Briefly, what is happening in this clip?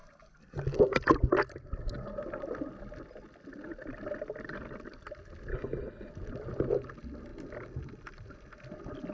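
Muffled underwater noise picked up by a GoPro Hero 7 in its waterproof housing: water swirling and gurgling around the camera with irregular knocks.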